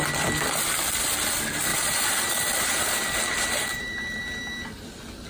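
Tissue paper rustling and crinkling as a gift box is opened and unpacked, stopping about three and a half seconds in.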